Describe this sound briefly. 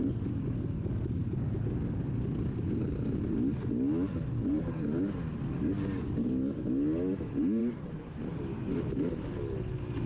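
Off-road dirt bike engine under hard riding, the revs rising and falling over and over with throttle and gear changes.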